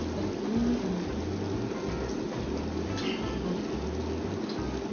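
Butter, cream-of-coconut and rum sauce simmering in a small stainless saucepan on a gas burner, a steady bubbling hiss, cooking down. A silicone spatula stirs it, with a few faint clicks against the pan near the end.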